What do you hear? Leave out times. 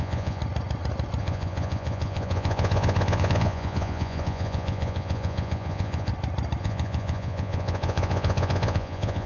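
Vintage Harley-Davidson V-twin motorcycle engine running at low speed as the bike rolls along, heard from the rider's seat as a dense run of firing pulses.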